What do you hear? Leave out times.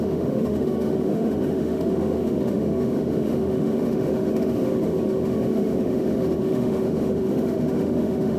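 Jet airliner cabin noise during the climb after takeoff: a loud, steady rumble of engines and airflow heard from a window seat.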